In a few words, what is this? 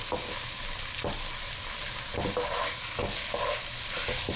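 frying food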